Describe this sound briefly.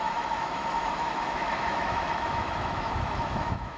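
Freight train of open coal wagons rolling past and away on the rails.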